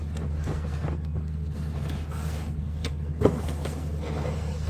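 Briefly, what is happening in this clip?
Cardboard and packing paper rustling and shifting as a windshield trim is set into a cardboard shipping box.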